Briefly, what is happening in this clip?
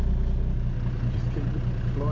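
Vehicle engine idling steadily.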